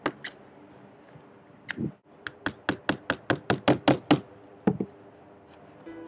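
Hammer tapping on a wooden deck: a few scattered taps, then a quick run of about ten strikes at roughly five a second, then two more taps.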